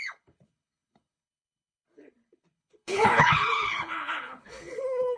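A woman's high-pitched scream, held steady, cuts off just after the start. After a gap of silence of about two and a half seconds, a loud outburst of laughter and shrieking voices follows.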